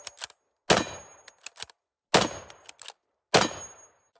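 Q FIX bolt-action rifle firing at steel targets: three shots about a second and a half apart, each followed by sharp clicks as the bolt is worked and a faint ring from the steel.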